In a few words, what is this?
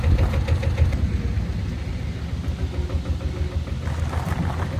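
engine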